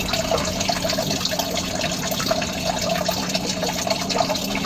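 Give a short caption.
Water running and bubbling steadily in a small aquarium, with a steady low hum underneath.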